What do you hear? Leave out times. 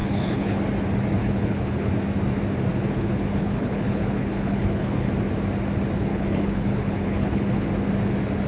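A steady mechanical drone with a constant low hum, unchanging in level.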